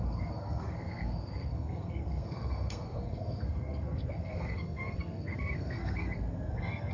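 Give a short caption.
Birds calling over and over, a dense run of short chirps and calls, over a steady low rumble.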